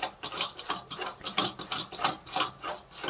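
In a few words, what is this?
tension knob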